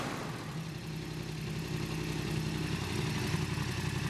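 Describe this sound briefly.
Yamaha XSR700's 689 cc parallel-twin engine running through an aftermarket slip-on exhaust, idling steadily and revved up briefly a few times. A few short sharp cracks stand out here and there.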